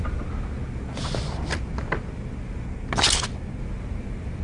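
A stiff restaurant menu being picked up and handled: a short rustling scrape about three seconds in, after a few faint clicks, over a low steady room hum.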